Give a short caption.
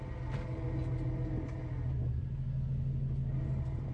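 A fishing boat's engine running steadily, a loud low hum with a whining tone above it that fades and shifts in pitch a few times. Scattered clicks and knocks from work on the deck.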